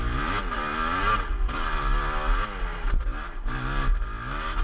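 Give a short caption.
Kawasaki 250 motocross bike engine revving up and down through the gears while riding a dirt trail, heard from a helmet camera with wind noise.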